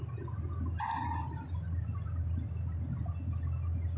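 A marker writing on a whiteboard, with faint scratchy strokes, over a steady low electrical hum. About a second in there is one short, high squeak that falls slightly in pitch.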